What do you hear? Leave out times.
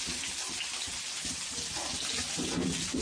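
Small turmeric-coated fish frying in oil in a pan, a steady sizzling hiss.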